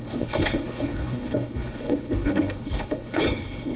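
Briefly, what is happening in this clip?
Metal engine cylinder of a two-stroke blower engine clicking and knocking against the piston and crankcase as it is turned by hand and worked loose: a handful of sharp clicks.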